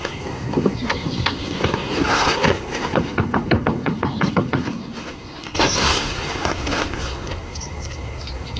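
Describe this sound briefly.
Metal parts and hand tools clinking and clicking against each other while tractor front-axle parts are handled.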